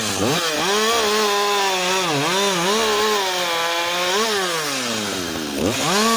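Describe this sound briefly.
Husqvarna 560 XP two-stroke chainsaw cutting wood at high revs. Its pitch dips and recovers again and again as the chain takes load.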